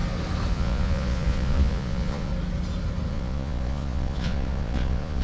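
Steady low hum of an idling vehicle engine, with a single light knock about two seconds in.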